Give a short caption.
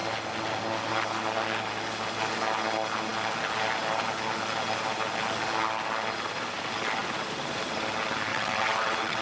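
Large Sikorsky S-61-type firefighting helicopter hovering low and coming down toward the ground.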